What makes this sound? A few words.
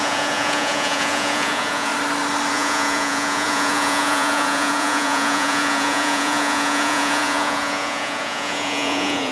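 vacuum cleaner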